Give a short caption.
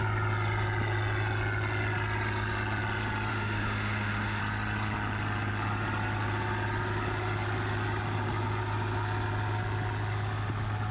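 Farm tractor's diesel engine running steadily as it drives through a flooded rice paddy on steel cage wheels.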